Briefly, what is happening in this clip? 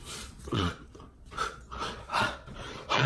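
A person's short wordless vocal noises, huffs and grunts, coming in irregular bursts.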